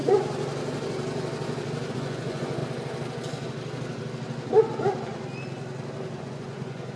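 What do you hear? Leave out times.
1965 Bedford J5L tip truck's six-cylinder engine running as the truck drives away, its steady hum slowly fading. The owner thinks the engine is missing on one cylinder.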